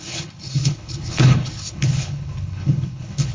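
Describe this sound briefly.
A sheet of paper being folded and creased by hand on a wooden tabletop: rubbing and rustling as fingers press along the folds.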